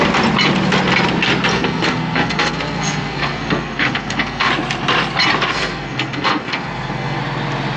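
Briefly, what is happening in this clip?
Diesel engine of a Bell 4206D tractor running steadily as it turns around pulling a Soil-Max tile plow.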